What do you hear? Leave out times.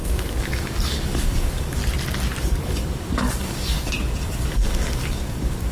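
A wooden spoon mixing sticky rice and vegetables in a stainless steel bowl: soft wet scraping and scattered light clicks against the metal.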